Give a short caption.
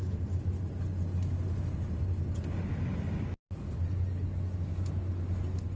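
Steady low rumble and rushing noise of a TGV high-speed train running, heard from inside the carriage.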